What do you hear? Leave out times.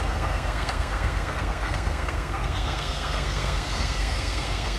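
Alco WDM-class diesel locomotive running slowly with a steady low engine rumble.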